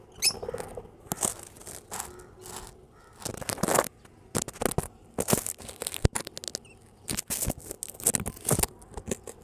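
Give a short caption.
Rosy-faced lovebirds flapping their wings in a wire cage.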